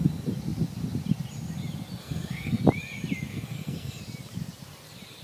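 Birds chirping and singing in the trees over a low, crackly rumble on the microphone. About three seconds in, a louder whistle sweeps sharply up and holds briefly.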